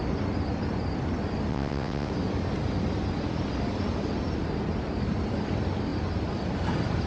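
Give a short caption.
Steady outdoor background rumble and hiss with no distinct events, and a faint, high, wavering whine through the first two-thirds.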